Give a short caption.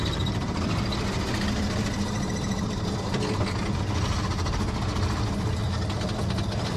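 Steep-grade rail monorail car's drive unit running steadily with a mechanical rattle as the car travels along its rail.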